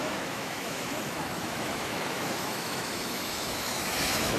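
Electric HPI Bullet RC truck driving fast over beach sand, with a louder rush about four seconds in as it passes close. Surf and wind run underneath.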